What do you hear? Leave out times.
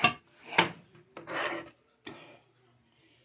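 A series of about six short, dry scraping strokes.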